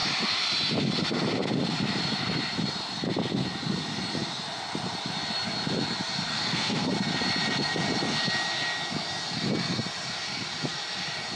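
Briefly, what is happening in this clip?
Jet airliner engines on the runway.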